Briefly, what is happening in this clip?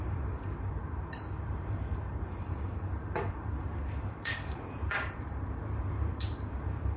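A metal table knife clinking against glass dishes while it spreads mashed carrot: five sharp clinks.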